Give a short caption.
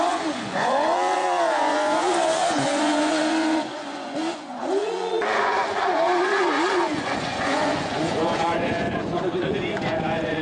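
Small race car engines revving hard, the pitch climbing and dropping again and again as the cars shift and lift through the corners of a loose gravel course.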